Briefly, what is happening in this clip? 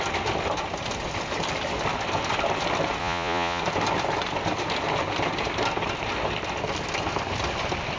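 Hailstones pelting down in a heavy hailstorm.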